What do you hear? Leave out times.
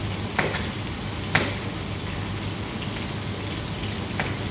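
Chicken pieces and green chillies sizzling in a frying pan on a gas burner: a steady crackling hiss with a few sharp pops.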